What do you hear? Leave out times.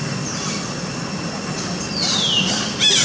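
Outdoor ambience.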